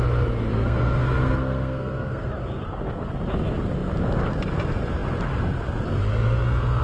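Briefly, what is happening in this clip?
Yamaha Aerox scooter's single-cylinder engine running at road speed.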